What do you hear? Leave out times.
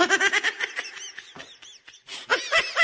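Laughter in fast, rhythmic ha-ha pulses, in two long runs that each cut off abruptly.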